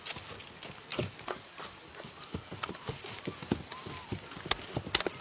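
Hooves of two horses walking on dry, bare dirt: irregular dull clops, several a second.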